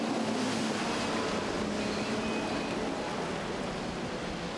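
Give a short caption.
Surf and churning water rushing over a steady low drone from a Freeman center-console's four Mercury 300 hp outboards running at speed, with wind buffeting the microphone.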